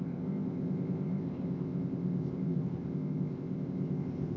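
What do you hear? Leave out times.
Steady cabin roar of a Boeing 777-200ER on approach with its flaps extended: engine and airflow noise heard from inside the passenger cabin.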